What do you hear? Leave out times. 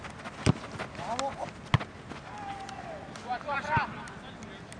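Football (soccer) ball being kicked on an artificial-turf pitch: a few sharp thuds.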